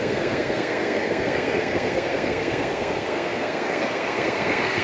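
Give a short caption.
Steady hiss of ocean surf washing onto the beach.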